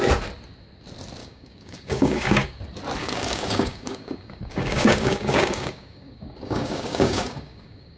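Plastic bags of model kit parts on their sprues crinkling as they are handled and laid into a cardboard box, in several separate bursts of rustling with short pauses between.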